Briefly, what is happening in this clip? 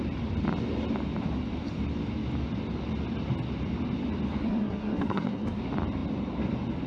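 Passenger train running at speed, heard from inside the coach: a steady rumble of the wheels on the rails, with a few sharp clicks now and then.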